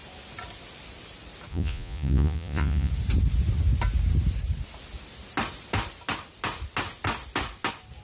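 A low rumbling noise for about three seconds, then a run of about nine sharp, even chops, roughly three a second, like a knife or cleaver chopping beef on a wooden board.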